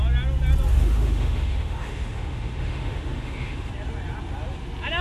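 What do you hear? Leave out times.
Porsche 911's flat-six engine idling with a steady low rumble.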